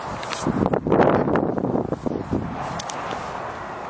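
Footsteps and rustling on a dry grass lawn, uneven and loudest about a second in, with no speech.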